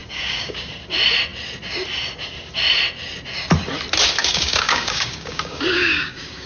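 A person breathing hard in short heavy breaths. About three and a half seconds in comes a sharp knock, then a quick run of clattering knocks, and a short gasp-like vocal sound near the end.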